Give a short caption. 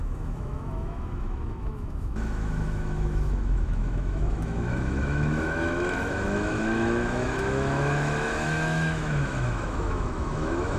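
1985 Ferrari 308 QV's V8 engine accelerating the car away.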